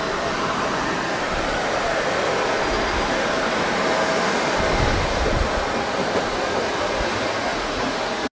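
Jet aircraft engines running, a steady rushing noise with a faint high whine; it cuts off suddenly near the end.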